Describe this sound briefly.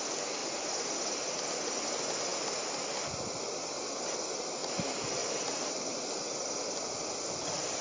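A steady, high-pitched chorus of singing insects over a faint outdoor hiss.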